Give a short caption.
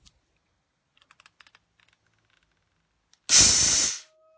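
Homemade glue-spinning web shooter firing: a few small clicks of handling.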